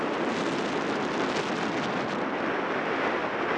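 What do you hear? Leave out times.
Wind noise buffeting the microphone of a moving motorcycle, over the Yamaha XTZ750 Super Ténéré's parallel-twin engine.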